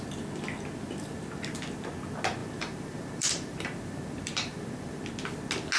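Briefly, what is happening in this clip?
A person drinking water from a plastic bottle: a few scattered soft swallowing clicks.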